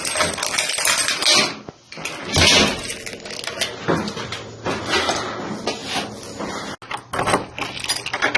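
A ring of keys jangling and clicking while a key is fitted into a door's lever-handle lock and worked. There is a loud knock about two and a half seconds in.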